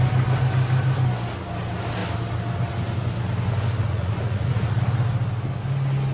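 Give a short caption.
Motorboat engine running under way, with water rushing along the hull and wind.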